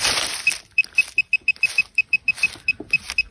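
XP MI-4 metal-detecting pinpointer beeping: short, high beeps at one pitch, a few spaced out at first, then quickening to about six a second as the probe closes on a buried metal target, which she takes to be probably a bottle top.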